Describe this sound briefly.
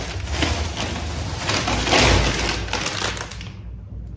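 Crinkling and rustling handling noise in irregular bursts, as of packaging or plastic being handled. It dies down briefly.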